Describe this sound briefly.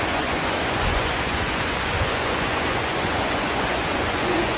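Steady, even rushing of flowing water.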